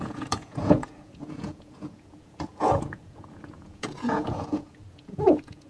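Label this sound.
spoon scraping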